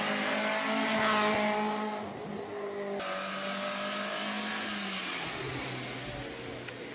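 Racing car engines revving hard as historic saloon cars drive flat out through a slalom course, one car's note replacing another's partway through. The engine note holds high, then drops sharply about five seconds in.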